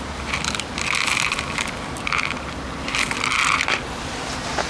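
Dry cat kibble crunching and rattling in several short spells, as cats eat it and it is handled in a plastic tub.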